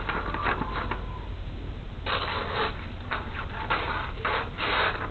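Pocket knife blade slicing a sheet of paper to test the freshly sharpened edge: a few soft scratchy cuts, then louder paper rustling as the sheet is handled.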